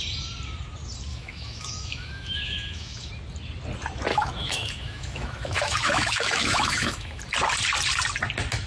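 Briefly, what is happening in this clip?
Hands scooping and splashing creek water in a run of irregular splashes, as from washing the face at a stream, with faint birdsong before them.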